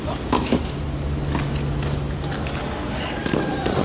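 Tennis rally on a hard court: the ball is struck by the rackets with sharp pops about half a second in and again about three and a half seconds in, over faint crowd and court ambience.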